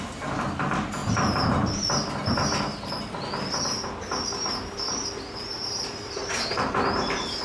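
Small birds chirping over and over in short high notes, about two a second, with rustling and wing flaps near the start and again near the end.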